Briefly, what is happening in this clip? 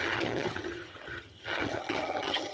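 Gloved hands rubbing and kneading crumbly kibbeh dough of bulgur, semolina, flour and oil in a plastic bowl, working the oil in.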